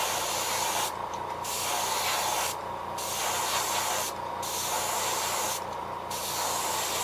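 Airbrush at about 20 psi spraying paint in five passes of a second or so each, hissing with brief breaks as the trigger is let off. A steady low hum runs underneath.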